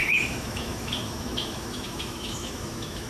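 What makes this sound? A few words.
bluebird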